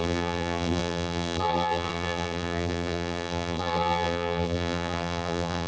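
A large bell tolling slowly: four strikes about two seconds apart, each ringing on and fading before the next.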